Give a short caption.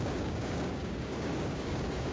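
Massed drumming: hundreds of snare drums and large rope-tensioned bass drums (bombos) beaten together at once. They merge into one loud, continuous, unbroken rumble with no single beat standing out.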